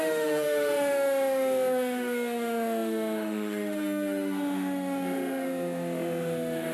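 Federal Signal 500-DH-TT rotating dual-horn siren winding down. Its steady wail has been cut, and the pitch falls slowly and steadily as the rotor coasts down.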